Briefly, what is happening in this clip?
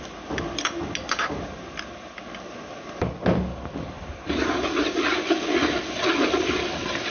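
Ginger-garlic paste being spooned into hot oil in a large aluminium pot.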